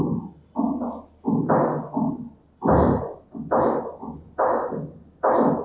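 A man's voice reading a passage aloud in short, evenly spaced phrases.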